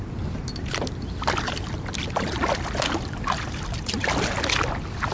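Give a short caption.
Kayak paddling: paddle blades splashing into the water at irregular intervals, over a steady low rush of water moving past the plastic hull of a small Pelican kayak.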